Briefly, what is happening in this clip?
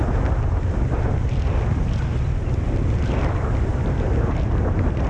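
Heavy wind buffeting on a helmet-mounted camera's microphone during a fast mountain-bike descent, with tyres running over a dirt trail and frequent small knocks and rattles from the bike.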